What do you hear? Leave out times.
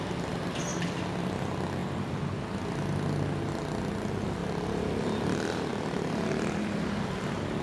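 Busy street traffic of motorcycles and cars moving past.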